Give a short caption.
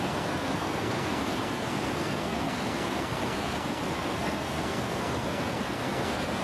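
Steady loud rush of a river pouring over a small dam and churning into whitewater below it.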